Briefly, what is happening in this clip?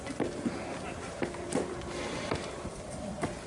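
Footsteps climbing stone stairs.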